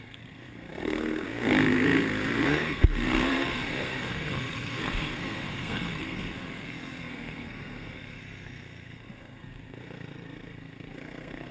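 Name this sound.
dirt bike engine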